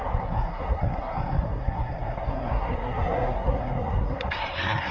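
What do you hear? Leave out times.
Wind buffeting a helmet-mounted camera's microphone while a downhill longboard runs at speed on asphalt, its wheels rolling with a steady rumble.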